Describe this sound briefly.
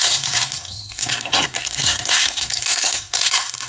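Thin plastic packaging of a pen pack crinkling and crackling irregularly as it is handled and pulled open by hand.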